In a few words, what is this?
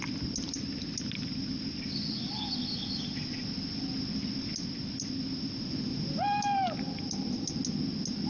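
owl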